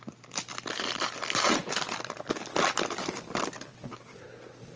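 Foil trading-card pack wrappers crinkling and crackling as they are handled, loudest about one and a half seconds in and dying down after about four seconds.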